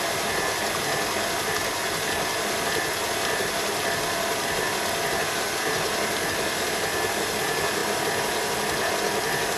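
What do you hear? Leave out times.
KitchenAid tilt-head stand mixer motor running steadily, its flat beater churning a runny cookie batter in the stainless steel bowl.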